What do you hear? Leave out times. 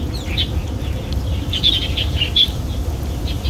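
Small birds chirping on and off over a steady low rumble, with a few sharp clicks here and there.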